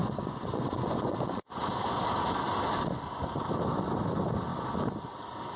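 Motorcycle running as it is ridden along a road, with road and wind noise. The sound drops out briefly twice.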